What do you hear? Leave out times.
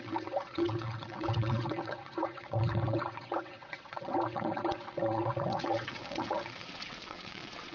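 Water gurgling and splashing irregularly as it pours into a tank.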